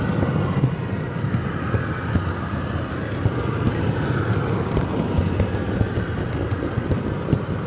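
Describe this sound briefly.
Model train running along the track, picked up close from a camera car in the train: a steady rumble of wheels on the rails with many small clicks and a wavering whine.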